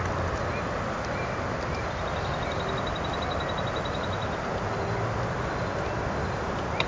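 Steady outdoor background noise with faint bird chirps. A quick high trill of ticks comes about a third of the way in, and a single sharp click follows near the end.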